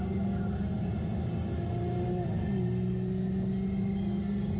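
Radiator Springs Racers ride vehicle travelling along its track, with wind rumbling on the microphone and steady held tones that shift pitch a couple of times.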